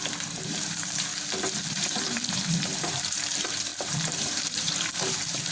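Chopped onions sizzling in hot oil in a nonstick kadhai while a wooden spatula stirs them, with scattered light taps and scrapes of the spatula against the pan.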